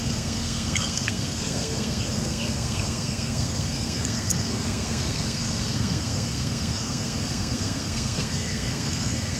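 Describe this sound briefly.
Insects chirping in rapid, even pulses high in pitch, over a steady low hum.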